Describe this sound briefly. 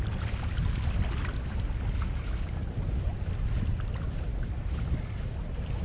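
Wind rumbling steadily on the microphone, with choppy lake water washing against the pier wall underneath.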